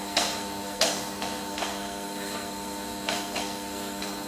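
Marker writing on a whiteboard: a handful of irregular taps and strokes of the tip against the board, the two loudest in the first second, over a steady electrical hum.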